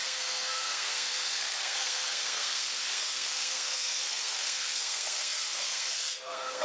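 D51 steam locomotive venting steam from its cylinder drain cocks as it pulls away, a steady hiss that cuts off suddenly about six seconds in.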